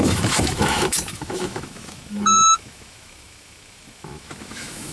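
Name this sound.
shot timer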